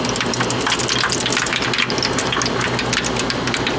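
Hot frying oil poured from a frying pan into a disposable aluminium foil pan, crackling and pattering densely and irregularly, over a steady low hum.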